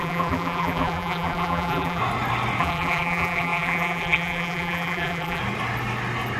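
Model freight train rolling past on the track: a steady, dense clatter of small wheels on rail that swells about halfway through as the cars pass closest, over a constant low hum.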